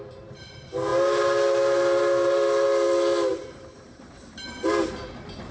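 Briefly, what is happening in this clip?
Steam locomotive whistle, a chord of several pitches, blowing the grade-crossing signal: long, long, short, long.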